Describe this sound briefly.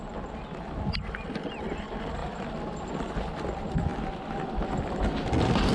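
Hardtail e-mountain bike riding along a grassy forest trail.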